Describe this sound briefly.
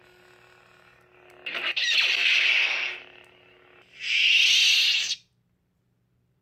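Crystal Focus v9 lightsaber soundboard playing its Graflex 4 font through a 28mm bass speaker. A steady hum swells in short bursts as the hilt is turned.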